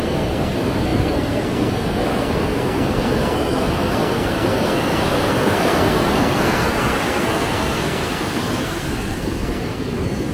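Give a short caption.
Ocean surf.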